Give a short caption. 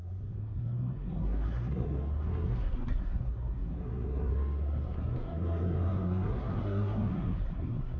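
Toyota Supra's 2JZ-GTE twin-turbo straight-six heard from inside the cabin under acceleration, with road rumble underneath.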